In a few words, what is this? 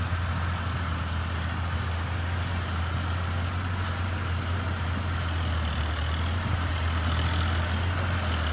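tractor engine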